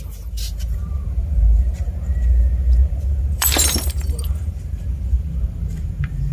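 Paracord being handled over a cutting mat: soft rustles and small clicks, with one short, crackling rustle about three and a half seconds in that is the loudest sound.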